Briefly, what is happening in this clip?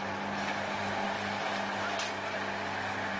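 Heavy truck engine running steadily, a constant low drone.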